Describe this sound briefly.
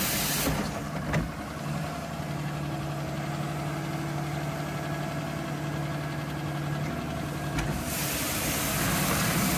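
JCB Pothole Pro's diesel engine running steadily.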